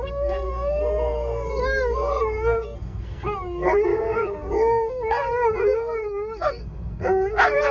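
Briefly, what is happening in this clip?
An Alaskan malamute howling over and over in the cabin of a camper van, long wavering howls one after another, worked up by something spotted out of the window.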